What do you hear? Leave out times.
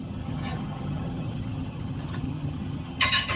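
Steel spatula and steel kitchen utensils clinking and tapping against an iron tawa and steel containers, a handful of separate sharp clinks, over a steady low rumble.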